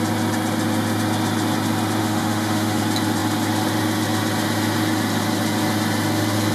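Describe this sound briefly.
Boxford lathe's belt drive unit running steadily at speed: electric motor, multi-step pulleys on freshly replaced bearings and a new V-belt, with a steady low hum over mechanical running noise. It is being test-run after the bearing and belt change, and the belt is not yet worn in.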